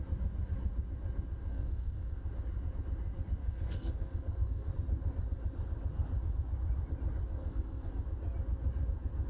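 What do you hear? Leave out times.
Steady low rumble and hum of a standing Amtrak passenger train with its diesel locomotives idling.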